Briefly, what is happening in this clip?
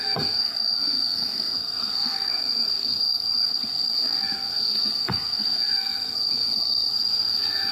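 Steady, high-pitched drone of insects, slightly wavering.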